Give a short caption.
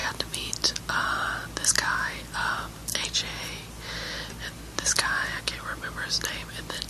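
A woman whispering close to the microphone, phrase after phrase with short pauses between them.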